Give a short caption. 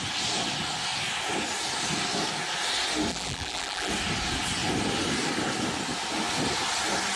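LMS Black Five 4-6-0 steam locomotive 44806 pulling away under load.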